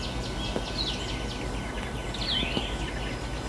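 Birds singing: quick runs of short falling chirps and a few longer curving whistled notes, over a steady low background rumble.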